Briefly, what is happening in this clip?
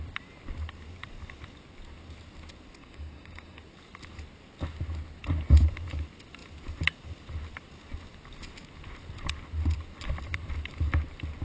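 Footsteps and movement jostling a carried camera while walking through woodland undergrowth.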